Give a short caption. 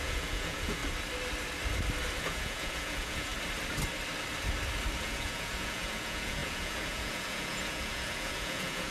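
Motorised rail cart picking up speed.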